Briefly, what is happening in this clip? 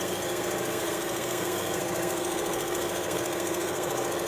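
High-pressure air-cooled air compressor running steadily: a continuous mechanical drone with a fast pulsing beat underneath, and a steady hiss of air over it.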